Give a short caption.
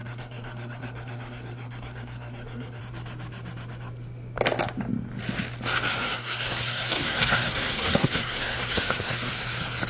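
Colored pencil scratching on a coloring-book page as it is shaded in, over a steady low hum.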